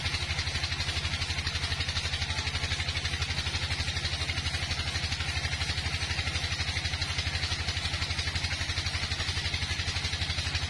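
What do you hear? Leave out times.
Horizontal band sawmill running steadily, its blade sawing lengthwise through a dry, rotten log, with a constant low hum under a steady cutting hiss.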